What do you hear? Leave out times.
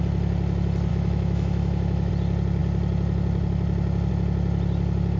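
HAIHONG CTX8010 mini excavator's engine running steadily at an even speed, a constant low hum with no change in pitch.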